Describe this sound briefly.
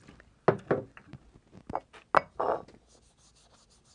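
A paper towel wet with denatured alcohol rubbing a new steel leatherworking tool to strip its factory protective coating, with a few light clicks and knocks as the metal tool is handled on the cutting board.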